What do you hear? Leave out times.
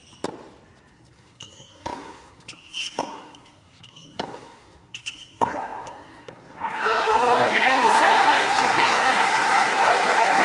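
Tennis rally.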